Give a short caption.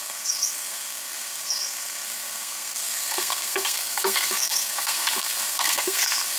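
Fine seasoning powder pattering as a steady hiss onto raw water snakes in a steel tray.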